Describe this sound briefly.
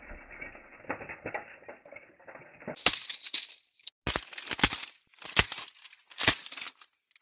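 Old plastic computer keyboard being smashed with a sledgehammer.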